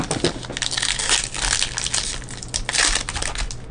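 Foil trading-card pack wrapper crinkling and tearing as it is pulled open by hand, a dense run of small crackles with a sharper crackle about three seconds in.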